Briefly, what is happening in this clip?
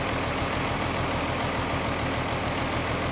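1955 Allis-Chalmers WD-45 Diesel tractor's six-cylinder diesel engine running steadily.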